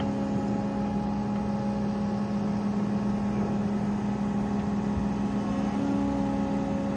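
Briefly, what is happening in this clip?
Menzi Muck M535 spider excavator's diesel engine running steadily under hydraulic load as the machine moves its legs and boom.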